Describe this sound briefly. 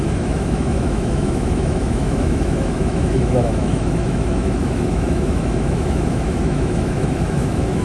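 Bus driving along a highway, heard from inside the passenger cabin: a steady low rumble of engine and road noise.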